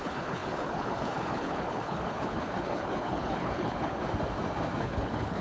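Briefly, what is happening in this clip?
CTA 'L' rapid-transit train of 2600-series cars pulling into the station, the rumble of its wheels on the rails growing louder as it draws alongside the platform.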